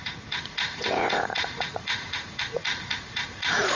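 A quick run of light clicks, about four or five a second and somewhat uneven, with a faint voice briefly about a second in.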